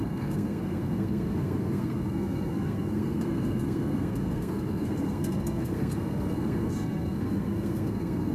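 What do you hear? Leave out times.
Steady low cabin drone of a Boeing 737-800 on final approach with flaps extended: engine noise and rushing airflow heard from inside the cabin.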